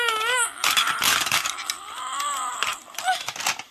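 A young child's drawn-out whining voice, high and wavering in pitch. It comes once near the start and again more faintly about two seconds in. In between there are a few sharp plastic clicks from a toy truck being handled.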